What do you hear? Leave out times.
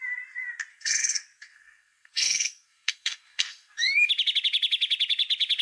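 White-rumped shama (murai batu) singing loudly.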